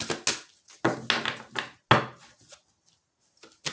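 Tarot deck being shuffled by hand: a quick run of card clicks and flicks, loudest about two seconds in, stopping about three seconds in.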